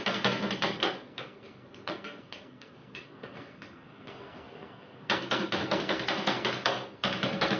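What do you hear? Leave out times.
Two metal spatulas chopping rapidly against the frozen steel pan of a rolled ice cream machine as the ice cream base is chopped up while it freezes. Lighter taps and scrapes come first.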